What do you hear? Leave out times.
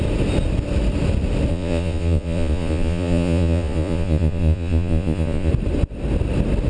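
Steady engine and road noise of a moving vehicle, heard from a camera mounted on it, with a dense low rumble.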